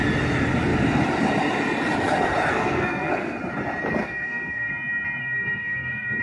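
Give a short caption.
Amtrak California bilevel passenger cars rolling past close by, wheels rumbling and clattering on the rails.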